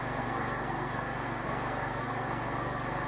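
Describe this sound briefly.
Ride-on mower's Honda engine running steadily at full throttle with the cutting blades not yet engaged: an even, unchanging hum.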